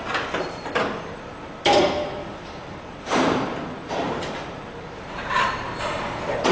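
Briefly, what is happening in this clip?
Car-body production line in a large hall: irregular metallic knocks and clanks with a reverberant tail over a steady background.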